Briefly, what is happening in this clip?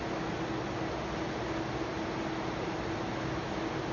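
Hydroelectric turbine running, heard from inside the turbine pit beside its main shaft: a loud, steady rushing noise with a constant mid-pitched hum.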